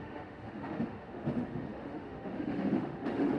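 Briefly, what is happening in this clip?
Kintetsu electric train running, heard from inside the car: steady running noise with wheel clickety-clack.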